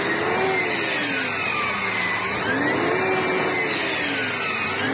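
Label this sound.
bus drivetrain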